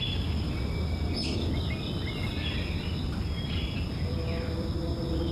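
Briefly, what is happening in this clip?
Birds chirping and twittering in short, repeated calls, over a steady high-pitched whine and a low hum.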